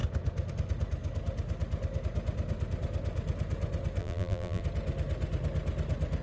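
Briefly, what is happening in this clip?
John Deere 50 tractor's two-cylinder engine running, its exhaust giving the quick, even popping beat of a 'Johnny Popper', as the tractor is driven.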